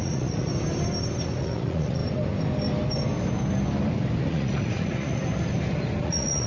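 Steady street noise: a continuous low traffic rumble with voices of passers-by in the background.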